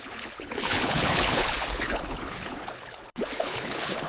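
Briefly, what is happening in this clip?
Water trickling and splashing around a kayak on a river.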